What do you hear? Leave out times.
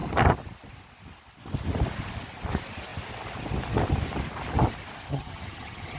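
Gusty onshore wind buffeting the microphone over rough surf washing onto the shore, the rising wind ahead of an approaching hurricane.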